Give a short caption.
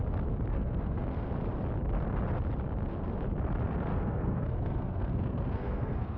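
Steady, loud rush of wind on the microphone of a camera mounted on a Wills Wing Sport 2 155 hang glider in flight: airflow buffeting past at flying speed.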